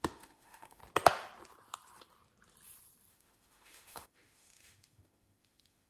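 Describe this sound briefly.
Small plastic containers and toys being handled, squeezed and opened over a glass dish of glitter and sprinkles, in an irregular run of separate clicks, taps, crinkles and rustles.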